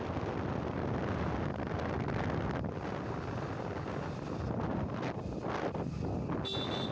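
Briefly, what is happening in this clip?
Steady wind rush on the microphone of a phone riding on a moving open vehicle, with road noise underneath.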